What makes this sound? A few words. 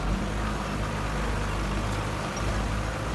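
bulldozer engine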